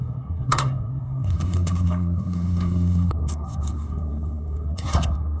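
A screwdriver prying and scraping at the old fuel pump on its metal sending-unit bracket, with a few sharp clicks, over a low steady hum that shifts in pitch in steps.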